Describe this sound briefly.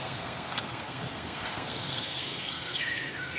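Large knife cutting through the stalks of leafy greens in short, sharp cuts, heard a handful of times, over a steady high insect trill and scattered bird chirps.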